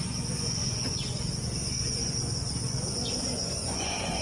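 Insects trilling steadily at a high pitch, with a faint low hum underneath and a few light clicks.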